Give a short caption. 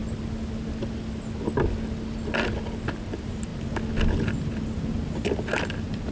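Tufted titmouse pecking and rummaging in loose birdseed on the floor of a small enclosed feeder, heard as sharp taps and rustles at irregular intervals.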